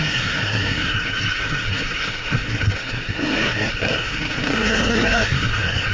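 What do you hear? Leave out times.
Dirt bike engine heard from the rider's helmet, revving up and down again and again as the throttle is worked over rough trail.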